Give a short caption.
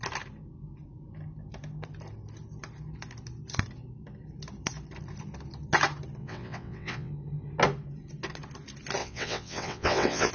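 A clear plastic case of floss picks is handled, giving scattered clicks and taps, while a knife blade scrapes along its edge.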